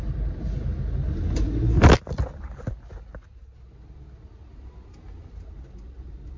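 Low rumble of a car interior, with one loud knock about one and a half seconds in and a few lighter clicks just after as the phone filming is handled; the rumble is quieter after that.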